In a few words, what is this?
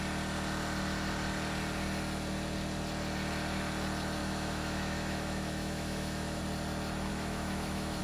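boat engine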